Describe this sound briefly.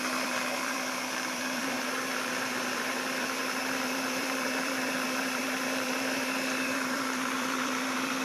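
Countertop blender running steadily at full speed, chopping pieces of fresh coconut in liquid, with an even motor hum under the noise of the churning contents.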